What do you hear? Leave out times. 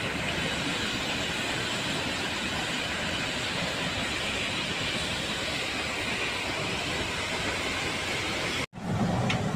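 Steam-hauled Nilgiri Mountain Railway train running downhill, heard from aboard a carriage: a steady, even running noise.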